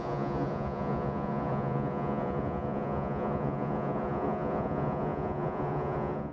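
Porsche 718 Cayman GT4 RS's 4.0-litre flat-six engine running at a steady, unchanging pitch while the car drives at speed. The sound drops out briefly about six and a half seconds in, then the engine note comes back slightly changed.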